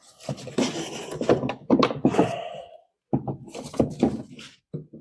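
Rubber air intake hose and plastic intake ducting being twisted and pulled by gloved hands to free a hose that seems stuck on the intake: irregular clusters of plastic knocks, thunks and rubbing.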